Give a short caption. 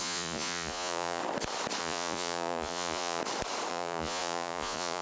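Fireworks going off.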